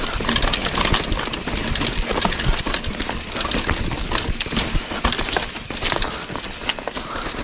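Mountain bike ridden over a rough dirt trail: an irregular clatter of knocks and rattles from the bike hitting bumps, over a constant low rumble.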